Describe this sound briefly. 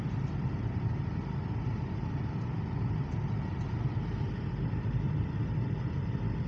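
Steady low rumble of background noise, even and unbroken, like a running motor or distant traffic.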